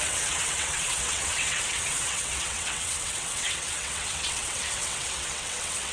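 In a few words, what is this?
shower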